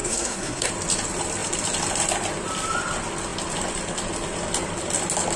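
Hot spiced milk tea pouring from a steel saucepan through a mesh tea strainer into a steel bowl: a faint, steady trickle with a few light clicks.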